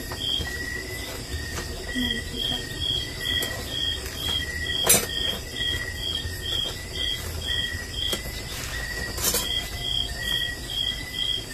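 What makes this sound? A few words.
cricket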